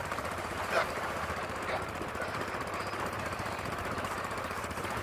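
Small boat's engine running steadily with a fast, even knocking beat, plus a couple of short sharp knocks about a half and one and a half seconds in.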